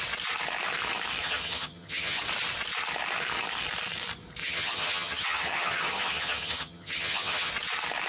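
Hose jet spraying onto a person and splashing on a concrete pavement: a steady hiss and splatter that cuts off briefly three times.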